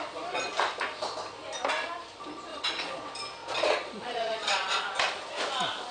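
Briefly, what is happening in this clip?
Restaurant clatter: plates, bowls and cutlery clinking and knocking in many short sharp clicks.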